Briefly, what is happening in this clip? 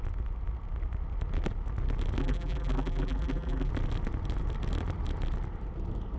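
Wind rushing over the microphone of a camera on a bicycle descending fast: a steady low rumble.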